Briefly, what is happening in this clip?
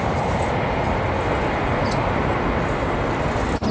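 Boeing 787 Dreamliner jet engines as it lands and rolls out along the runway.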